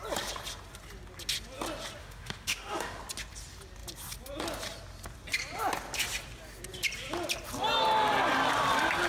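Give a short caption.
A long tennis rally heard from courtside.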